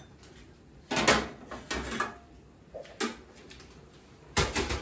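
A few short knocks and clatters of kitchen things being handled and set down on a worktop, about four in all, the loudest about a second in and again near the end.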